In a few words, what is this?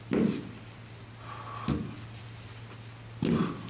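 dumbbell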